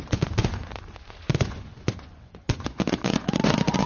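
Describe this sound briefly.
Display fireworks in a dense barrage.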